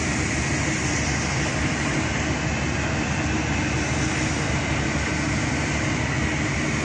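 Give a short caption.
A ship's engines and machinery running under way, a steady low drone with a constant rushing hiss over it.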